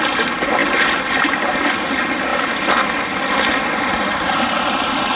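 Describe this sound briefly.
Shallow creek running over a rocky bed: a steady rush of water with brief louder gurgles now and then.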